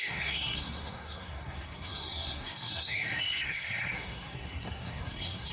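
A large flock of songbirds calling together: many overlapping chirps and whistles, with a fast rattling call about three seconds in, over a steady low rumble.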